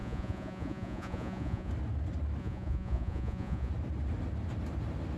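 Loud, steady low rumble of wind and road noise inside a campervan driving through a storm.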